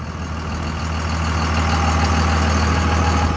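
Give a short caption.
2001 Dodge Ram 2500's 5.9-litre Cummins inline-six turbo diesel idling steadily.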